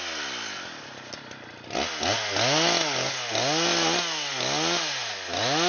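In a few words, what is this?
chainsaw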